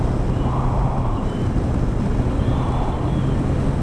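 Kawasaki ZX1000 sport bike's inline-four engine running at a steady cruise, with wind rushing over the microphone and swelling briefly twice.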